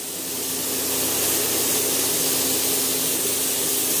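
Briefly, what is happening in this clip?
Air-fed gravity-feed paint spray gun hissing steadily as it sprays paint, pausing briefly a few times. A steady low hum runs underneath.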